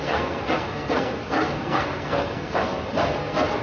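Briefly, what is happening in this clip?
Queensland Railways BB18¼ class steam locomotive working.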